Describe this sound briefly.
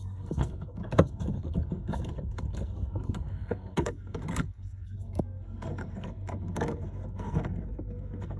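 Irregular clicks, knocks and scrapes of hands working on a truck's interior door panel and handle, over a low rumble of the phone being handled and rubbing against clothing.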